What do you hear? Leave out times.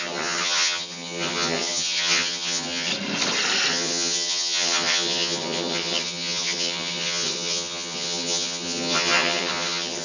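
Scrubbing on a car's surface during detailing.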